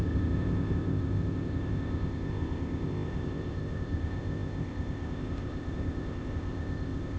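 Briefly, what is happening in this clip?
Steady flight-deck noise of an Avro RJ100 in its climb: rushing airflow and the hum of its four Honeywell LF507 turbofans at climb thrust, with a few constant steady tones.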